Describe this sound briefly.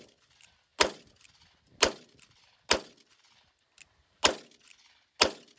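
Uberti single-action revolver fired one-handed in rapid succession.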